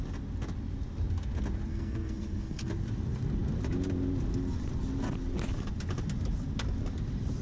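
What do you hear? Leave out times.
Lamborghini Huracán's V10 engine and road noise heard from inside the cabin while the car is driven: a steady low rumble with scattered short knocks.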